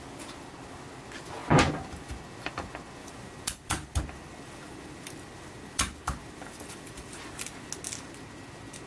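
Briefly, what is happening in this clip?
Handling a garlic clove at the kitchen counter: a few separate sharp clicks and knocks.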